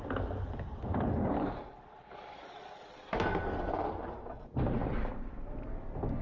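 Skateboard on a giant wooden ramp and metal rail: several loud, heavy impacts of the board landing and hitting the ramp and rail, the sharpest about three and four and a half seconds in, each trailing off into rolling noise. A thin ringing squeal with falling pitch comes near the end.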